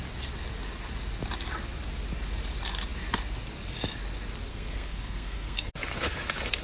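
Steady outdoor night ambience of calling insects, with a few faint clicks and scrapes of a small knife digging in soil. The sound cuts out completely for a moment about five and a half seconds in.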